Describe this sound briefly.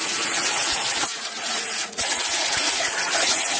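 CNC plasma cutter torch cutting 14-gauge hot-rolled steel sheet.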